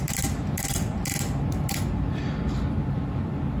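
A depth micrometer's ratchet thimble clicking as the spindle is turned down onto a gauge block to take a reading. There are a handful of sharp clicks in the first two seconds, then it goes quiet.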